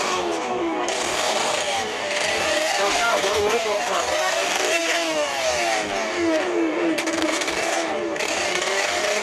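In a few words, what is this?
motorcycle engine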